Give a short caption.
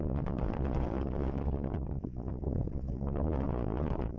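Wind buffeting the phone's microphone: a steady, loud low rumble that flutters unevenly.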